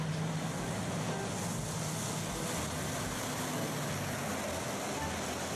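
Steady truck engine noise: an even, dense rumble with a low hum underneath that does not change.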